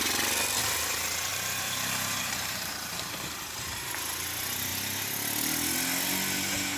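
150cc quad ATV engine pulling away in first gear and running on as the quad rides off, revving up again near the end.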